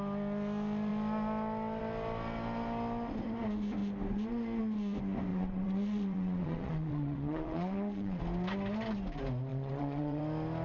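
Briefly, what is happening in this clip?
Engine of a Renault Mégane class A7 rally car heard from inside the cabin at full stage pace. It revs hard, its pitch climbing through each gear and falling back on every shift and lift, over and over without a break.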